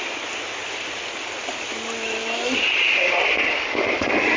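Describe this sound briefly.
Small waves washing onto a sandy beach: a steady rush of surf.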